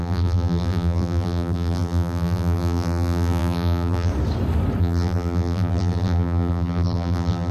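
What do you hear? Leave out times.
City street ambience.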